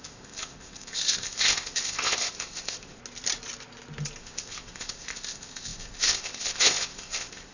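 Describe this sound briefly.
Panini NBA Hoops trading card packs being ripped open and the cards handled: irregular tearing and crinkling of the wrappers, with light clicks and slides of cards being flipped through.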